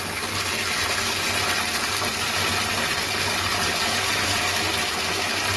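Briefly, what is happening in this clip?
Bathtub tap running steadily, its stream of water splashing into a partly filled tub.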